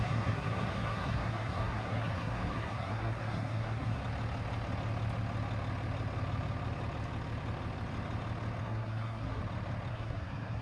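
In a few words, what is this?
truck engine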